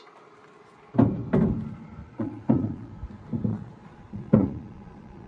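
A run of about eight irregular knocks on metal, some of them sharp bangs with a short ring, starting about a second in and dying out near the end. They come from hands-on repair work on the combine, where a snapped idler bracket is being fixed.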